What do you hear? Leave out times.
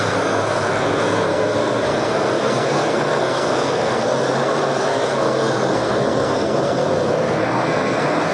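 Several B-Modified dirt-track race cars' V8 engines running hard at racing speed as the pack passes, a loud, steady wall of engine noise.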